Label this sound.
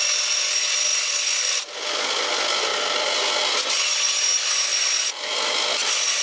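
bench grinder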